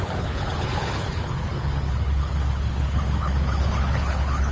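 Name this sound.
road traffic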